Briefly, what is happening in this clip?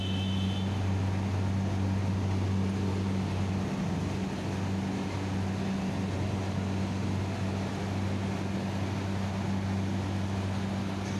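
Steady deep hum of sugar mill machinery, running evenly throughout.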